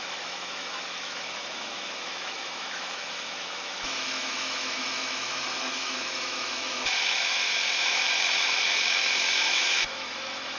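Electric outboard motor of a homemade solar boat running with a steady whine, over water rushing and splashing along the hull and wake. The sound changes abruptly about four, seven and ten seconds in, and is loudest between about seven and ten seconds.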